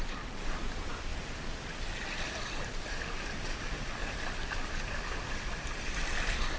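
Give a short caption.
Steady low rumble and hiss of creek water and wind, picked up by an action camera strapped to a dog standing in a shallow stream.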